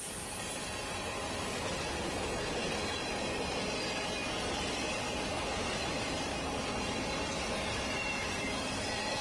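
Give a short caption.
A loaded mixed freight train's cars rolling past close by: a steady, loud rumble and clatter of steel wheels on rail, with some high wheel squeal.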